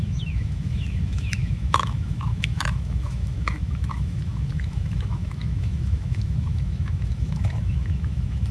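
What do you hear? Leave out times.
Long-tailed macaque chewing and crunching food close to the microphone: irregular crisp clicks and crackles.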